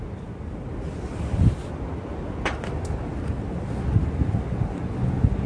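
Wind buffeting the microphone: a steady low rumble, with a couple of faint clicks about two and a half seconds in.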